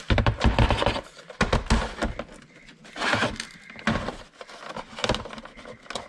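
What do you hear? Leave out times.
Plastic case of a consumer atomic clock being handled and pulled apart on a workbench: irregular clicks, knocks and light clatter of plastic parts.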